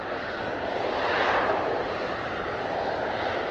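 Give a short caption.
Mitsubishi F-2B fighter's General Electric F110 turbofan jet engine running as the aircraft taxies.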